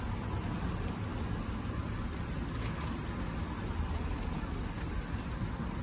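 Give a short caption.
Takoyaki batter sizzling in the cups of a hot cast-iron takoyaki grill, a steady crackling hiss over a low rumble.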